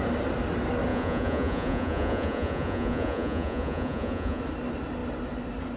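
Passenger train passing at speed: a steady rumble of the cars running on the rails, with a faint steady hum, slowly fading toward the end.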